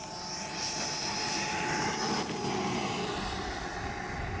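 Small turbine engine of a Skymaster Viper 2M model jet running at low throttle on landing. A high steady whine sinks slightly in pitch, with a rushing sound that swells over the first few seconds and then fades.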